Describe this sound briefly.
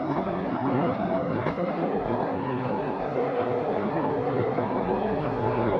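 A train running past on the station track.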